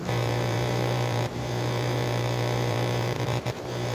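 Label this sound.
electrical hum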